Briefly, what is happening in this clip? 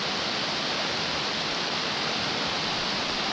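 Steady rushing of a rocky stream's riffle over stones, mixed with heavy rain falling on the water.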